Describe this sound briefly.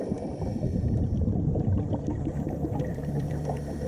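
Sound recorded underwater near scuba divers.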